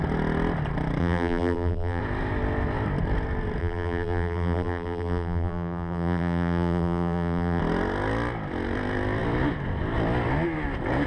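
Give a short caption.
Honda CRF250X dirt bike's single-cylinder four-stroke engine running under load while riding, the revs climbing and dropping repeatedly as the throttle is worked, heard from a helmet-mounted camera.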